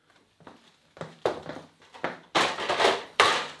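Plastic beverage crate full of glass bottles being carried and set onto the steel tubes of a wooden rack: a string of rattles and scrapes that grows louder and longer from about two and a half seconds in.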